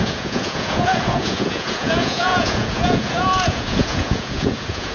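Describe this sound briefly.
Indistinct shouts and calls from players and coaches across a lacrosse field during play, with a few sharp clicks.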